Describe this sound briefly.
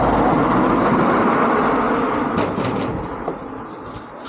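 A vehicle passing on the road.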